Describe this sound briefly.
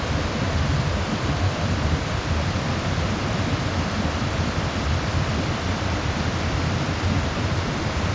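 Brook waterfall pouring over stepped rock ledges into a pool: a steady, even rush of falling water.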